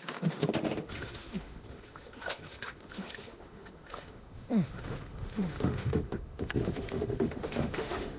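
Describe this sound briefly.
A large American shad thrashing and splashing at the side of a canoe while it is landed by hand, with irregular splashes and knocks against the canoe's hull and gunwale.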